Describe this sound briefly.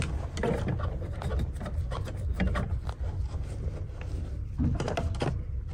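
Hands and tools working on fuel-filter hoses and fittings in a car engine bay.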